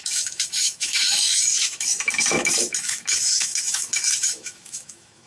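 A spatula scraping and clicking against a pan, working under a thin pancake to loosen it from the pan, in quick rasping strokes that die away near the end.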